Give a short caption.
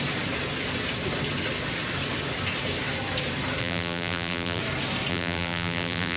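Water splashing steadily down an artificial rock waterfall fountain, a continuous rushing hiss.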